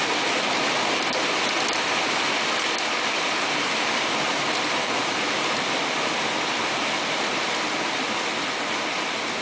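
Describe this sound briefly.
Hailstorm.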